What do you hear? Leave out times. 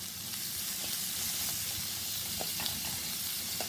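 Onion, dals and spices sizzling in hot oil in a metal kadai.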